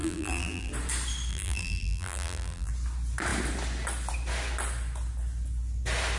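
Table tennis balls clicking off paddles and the table in a rally, with more ball clicks from neighbouring tables; the sharpest click comes about halfway through. A steady low hum runs underneath.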